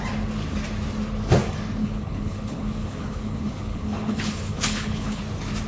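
A sharp click about a second in and two fainter clicks later, like hard objects being handled, over a steady low hum.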